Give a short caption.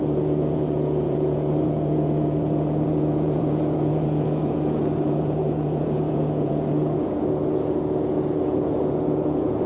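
Boat motor running under way.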